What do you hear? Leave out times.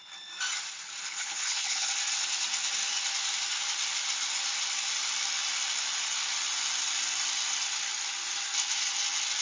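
Radio-controlled truck's drivetrain, motor and gears, running with its wheels spinning freely off the ground.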